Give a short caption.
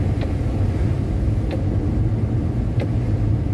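Inside the cabin of a Rover P4 100 driving on a wet road: its 2.6-litre straight-six runs steadily under a low rumble of engine and road noise.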